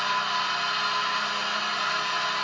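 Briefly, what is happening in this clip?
Hockey arena crowd cheering in a steady, loud roar, celebrating an overtime goal.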